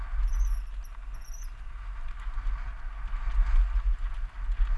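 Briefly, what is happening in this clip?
Wind buffeting a helmet-mounted camera's microphone as a mountain bike descends a dirt trail, with a steady hiss of tyres on dirt and gravel.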